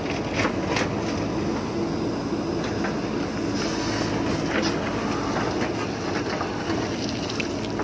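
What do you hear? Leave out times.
JCB backhoe loader's diesel engine running steadily under load as the backhoe bucket digs and scrapes through loose broken stone, with repeated clatter and knocks of rock against steel.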